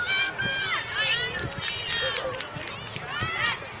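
High-pitched shouts and calls of young girls on a soccer field, with scattered short knocks and taps.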